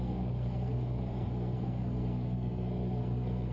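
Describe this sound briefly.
Cessna 150's four-cylinder Continental O-200 engine and propeller running steadily at approach power, over heavy rushing air noise.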